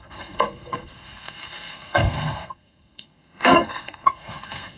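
Serving spoon and crockery clattering while sauce is spooned onto a plate of spaghetti: a few light knocks and scrapes, with the sharpest knock about three and a half seconds in.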